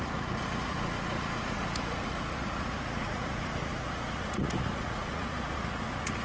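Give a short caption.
Steady low hum of a car engine idling, heard from inside the cabin.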